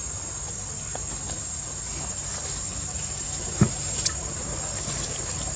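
Steady high-pitched insect chirring, constant in pitch, with two brief sharp snaps a little before and after four seconds in.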